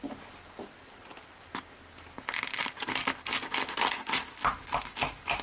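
A knife sawing through the crisp baked crust of a layered pie, crunching in a quick series of crackling strokes from about two seconds in, after a few faint clicks.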